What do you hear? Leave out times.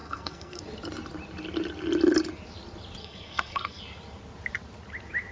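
Water poured from a small plastic cup into a small plastic jar, trickling and splashing.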